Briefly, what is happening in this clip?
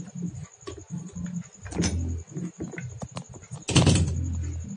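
Small metallic clicks and taps of pliers working on a Maruti steering rack's pinion housing.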